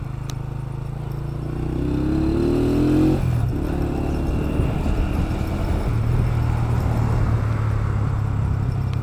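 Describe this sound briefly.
Honda CG 125 motorcycle's single-cylinder four-stroke engine running on the move, picked up close by a handlebar-mounted camera, with road and wind noise.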